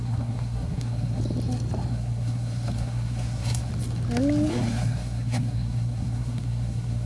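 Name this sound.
hum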